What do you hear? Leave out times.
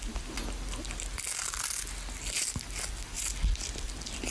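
A cat chewing and biting into a piece of fish held in its paws, with irregular wet crunches.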